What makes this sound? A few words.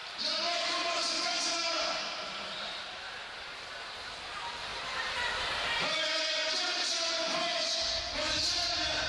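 crowd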